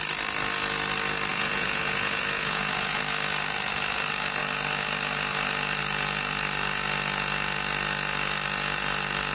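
Milwaukee M12 Fuel Stubby 3/8-inch brushless cordless impact wrench hammering steadily for about ten and a half seconds, then cutting off suddenly. It does not break loose the nut, which is torqued to 220 foot-pounds.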